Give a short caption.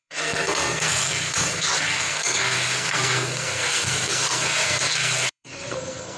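Metal spatula scraping and tossing chow mein noodles around a metal kadhai as they sizzle and fry, with many short scrapes against the pan.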